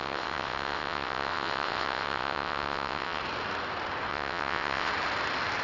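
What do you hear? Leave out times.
RS-25 hydrogen-fuelled rocket engine firing at full thrust in a hot-fire test: a continuous, dense rushing roar of exhaust that swells and eases slowly without a break.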